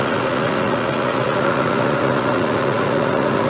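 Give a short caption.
Large Jet metal lathe running steadily, its motor and gear train giving a constant hum, while the tool takes a light taper cut on a spinning steel blank.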